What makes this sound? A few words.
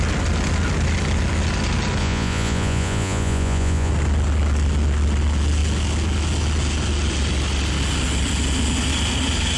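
military vehicle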